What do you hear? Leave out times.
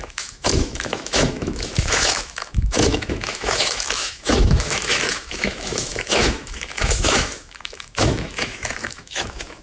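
Hands squeezing, stretching and folding a thick slime studded with foam beads, giving irregular sticky crackles and pops with a few low thumps.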